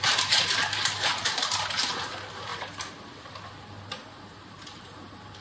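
Dense crackling and rustling for about three seconds as grated cheese is handled and sprinkled onto the parchment-lined tray, then a few scattered ticks, over a faint steady hum.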